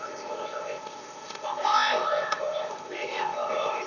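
Players' voices shouting calls across a soccer field: a quiet first second, then a burst of raised shouts about two seconds in that trail off near the end.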